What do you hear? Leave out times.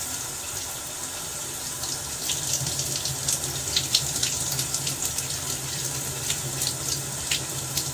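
Shower running.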